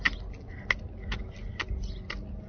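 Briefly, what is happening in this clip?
A Pomeranian chewing a raw duck foot.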